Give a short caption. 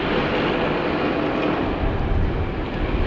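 Outdoor street ambience in heavy snowfall: a steady rumble and hiss.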